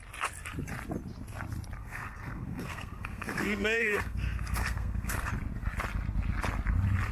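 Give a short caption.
Wind rumbling on the microphone, with light ticks and steps throughout.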